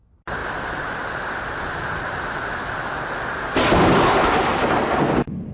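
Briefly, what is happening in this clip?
Thunderstorm audio in short spliced pieces.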